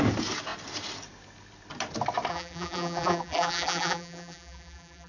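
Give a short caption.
Paper rustling and light plastic clatter as a paper strip is handled and laid on a laser printer's control panel.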